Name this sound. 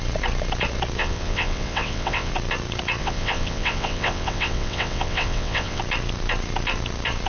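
clock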